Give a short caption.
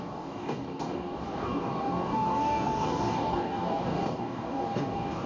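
KRL Commuter Line electric multiple unit rolling slowly past, its wheels clicking irregularly over rail joints under a steady rumble. High whining tones hold and step between a few pitches.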